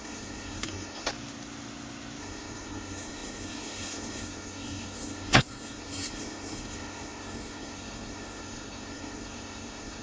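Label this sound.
machine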